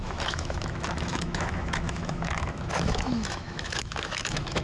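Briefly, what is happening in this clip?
Cardboard box of a curtain rod being opened and handled with gloved hands.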